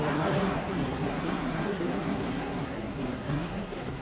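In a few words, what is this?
machinery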